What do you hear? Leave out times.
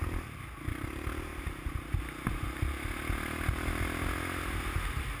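350X ATV engine running under way at varying throttle, with heavy wind rumble on the microphone.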